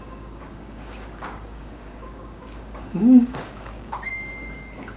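Close-miked eating sounds: soft chewing of palabok noodles and small clicks of chopsticks and spoon. About three seconds in comes a short, loud vocal sound with a rising pitch, and near the end a thin steady high tone lasts about a second.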